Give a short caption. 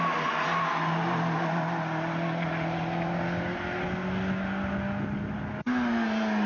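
Racing hatchback engines, among them Renault Clios, revving hard through a hill-climb bend, the pitch climbing and dropping back with each gear change as one car after another passes. The sound jumps abruptly between cars several times.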